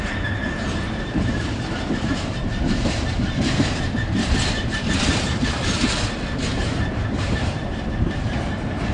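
Freight train's intermodal flatcars rolling past at close range: a steady rumble of steel wheels on rail with repeated clicking over the rail joints, loudest in the middle. A thin, steady high-pitched squeal runs under it.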